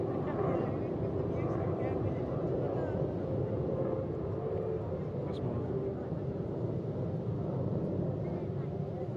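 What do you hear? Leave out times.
Hawker Hunter F58A jet engine heard at a distance.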